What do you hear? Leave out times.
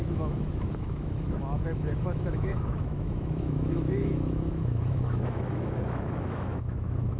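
Motorcycle engine running steadily under way on a riding road, its pitch and level shifting a few times. A voice comes and goes over it in short patches.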